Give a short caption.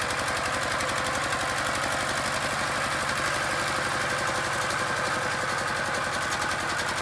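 A two-wheel walking tractor's single-cylinder diesel engine running steadily with a rapid, even beat as the tractor drives along.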